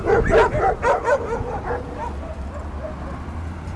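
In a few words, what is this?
dog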